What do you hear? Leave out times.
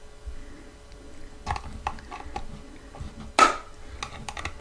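Plastic snap-together case of a portable hard drive being prised open with a thin screwdriver along its seam: small clicks and scraping throughout.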